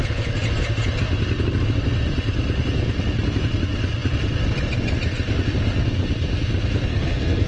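Small dirt bike engine running steadily with a clattery tone while the bike stands still.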